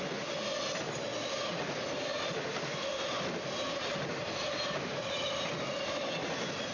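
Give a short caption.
Norfolk Southern double-stack intermodal train's well cars rolling steadily past, the wheels pounding over the interlocking's switches and rail joints with a few sharp clanks, over a steady high wheel squeal.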